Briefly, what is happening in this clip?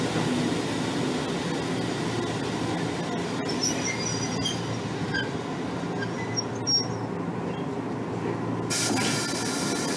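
Running noise inside a Kotoden 1300-series electric car (ex-Keikyu old 1000-series), with a whine from its DC traction motors and gears slowly falling in pitch as the train runs between stations.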